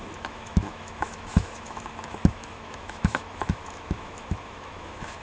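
A series of soft, irregular knocks or taps on a hard surface, about two a second.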